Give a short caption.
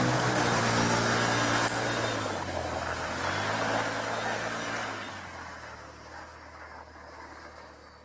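Side-by-side UTV engine revving up and down as it is driven through snow and mud. It grows loud.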